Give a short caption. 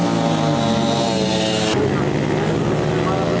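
Several dirt bike engines racing, their pitch rising and falling as the riders rev and shift.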